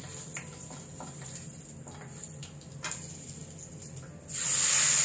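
Whole spices frying in hot oil in a steel kadai, with light clicks of a spatula against the pan. About four and a half seconds in, a loud hiss starts suddenly as the onion-tomato paste is poured into the hot oil, then slowly eases.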